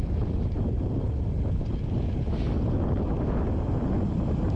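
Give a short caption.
Wind buffeting the microphone of a camera on a moving bicycle, over the crunch and rattle of tyres rolling on a gravel road.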